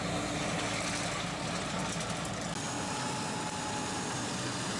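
Tractor engine and farm machinery running steadily in the field, first a tractor pulling a rotary hay rake, then, about two and a half seconds in, a tractor-mounted mower head cutting grass.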